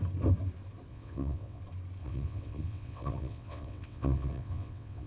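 Waves slapping against the hull of a small fishing boat in irregular thumps about once a second, over a steady low rumble.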